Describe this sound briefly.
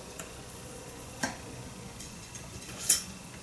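Irregular sharp clicks and ticks of a clamp curling iron and metal duck bill hair clips being handled, about half a dozen.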